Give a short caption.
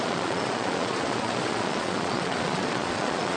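Mountain river rushing steadily over rocks, a continuous even wash of running water.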